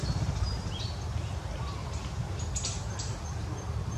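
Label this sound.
engine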